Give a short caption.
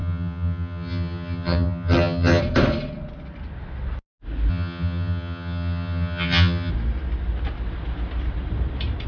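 Metal clanking and knocking as an aluminium shower frame is handled and fitted against a steel roof rack.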